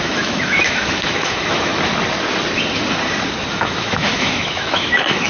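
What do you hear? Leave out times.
Rainforest floor ambience: a steady high insect hiss, with scattered crackles and snaps in dry leaf litter.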